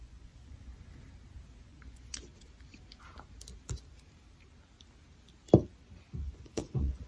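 Soft clicks and knocks of objects being handled on a tabletop, scattered through a quiet room: a few faint ones, then the sharpest about five and a half seconds in and several duller knocks just after.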